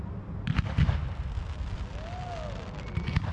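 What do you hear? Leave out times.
Low-noise display fireworks: a string of soft launch thumps and small bursts at uneven intervals, over long stretches of dense hissing crackle from the burning effects.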